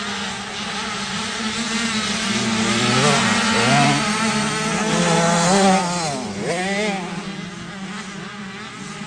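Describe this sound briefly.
Motocross motorcycle engines revving, their pitch rising and falling, over a steady engine drone.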